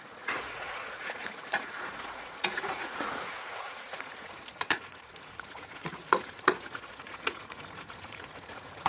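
Chicken curry simmering and bubbling in a wok while a metal spatula stirs it, with scattered sharp clicks and scrapes of the spatula against the pan.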